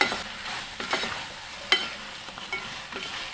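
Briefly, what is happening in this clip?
Raw chicken pieces being stirred into a thick masala in a hot non-stick frying pan with a wooden spatula: a steady sizzle under frequent scrapes and knocks of the spatula on the pan.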